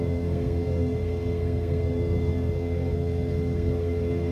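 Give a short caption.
Boeing 717 cabin noise in the climb: the steady drone of its rear-mounted Rolls-Royce BR715 turbofans and airflow, with a deep rumble and a few constant hums.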